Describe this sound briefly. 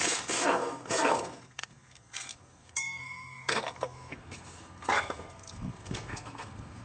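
Cordless power tool running the water pump's 10 mm bolts out of a Chevy 5.3L LS engine in about seven short bursts, each winding down in pitch as the motor stops.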